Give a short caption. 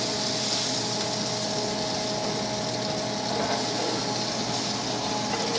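Butter and meat juices sizzling steadily in a hot frying pan, over a faint steady hum.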